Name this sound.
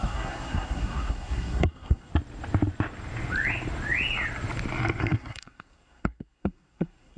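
aquarium ambience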